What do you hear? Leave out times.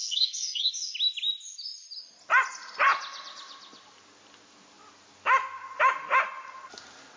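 A West Siberian Laika barking at a wild boar: sharp, repeated barks, first in short groups.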